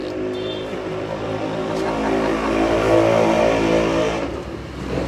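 A motor vehicle's engine revving, swelling louder over about three seconds and then falling away suddenly about four seconds in.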